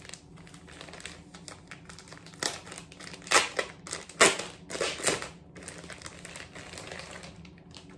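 Crinkly plastic packaging of a T-shirt pack being handled and opened. A run of loud crackles comes from about three to five and a half seconds in.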